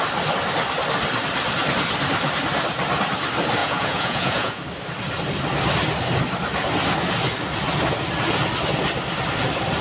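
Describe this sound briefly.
Passenger train running along the track, heard from an open coach door: steady, loud rumble and rattle of the coach wheels on the rails.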